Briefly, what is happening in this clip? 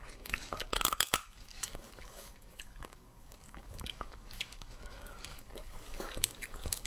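Cooked crab claws being bitten and eaten: shells crunching and cracking between the teeth, with chewing between the sharp crunches.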